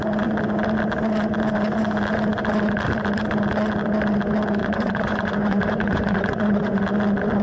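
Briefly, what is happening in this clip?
Mountain bike rolling fast on wet asphalt.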